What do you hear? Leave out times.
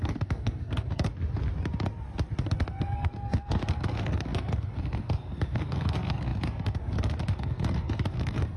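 Fireworks display.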